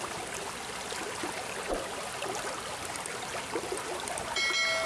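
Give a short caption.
Steady trickling of a flowing stream, even throughout.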